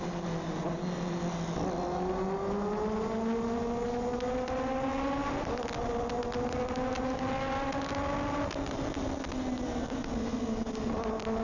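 Kawasaki ZX-10R's inline-four engine accelerating, heard from the rider's seat inside a tunnel. Its pitch rises with the revs and drops sharply at upshifts about five and a half and eight and a half seconds in, eases off for a moment, then climbs again near the end.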